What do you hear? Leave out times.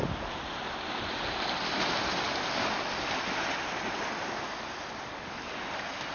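Small sea waves washing in over shallow water and breaking on the beach.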